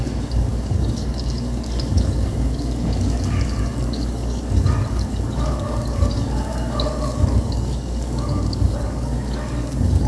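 Pork belly adobo sizzling and bubbling in its oil and sauce in a nonstick frying pan, a steady faint crackle as the fat renders out of the pork.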